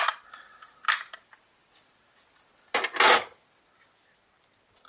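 Plastic clicks and scrapes as the back cover of a toy walkie-talkie's case is pried off, loudest about two and a half seconds in when the cover comes free, then two small clicks near the end.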